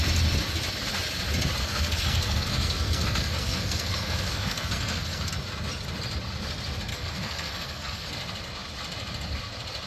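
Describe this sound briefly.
Freight train of tank cars and covered hoppers rolling past: a steady rumble of steel wheels on rail, with some clickety-clack.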